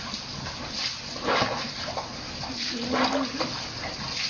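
Water pouring from above and splashing into floodwater covering a floor, the splashing swelling a few times. A short low cry or voice sounds about three seconds in.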